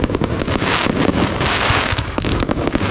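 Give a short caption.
Aerial fireworks display.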